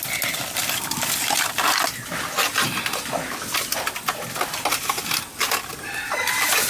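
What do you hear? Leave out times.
Dry, stiff wrapping and fresh leaves crackling and rustling in irregular bursts as they are folded and pressed by hand around a leaf parcel.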